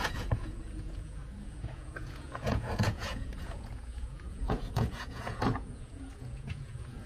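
Kitchen clatter during cooking preparation: a handful of sharp, irregular knocks of utensils and cookware, in small clusters near the start, about three seconds in and about five seconds in.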